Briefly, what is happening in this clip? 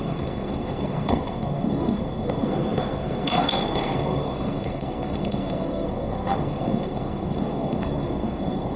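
Small plastic Lego minifigure parts clicking and tapping as they are handled and pressed together.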